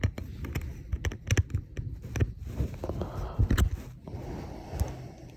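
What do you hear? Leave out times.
Small screwdriver working at a tight screw in a metal Ridge Wallet plate: irregular faint clicks and short scrapes of the bit against the screw head and metal as the screw refuses to budge.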